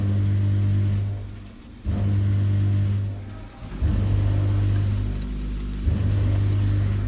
A sound of an old vending machine with a cool BWAH sound
bwah, machine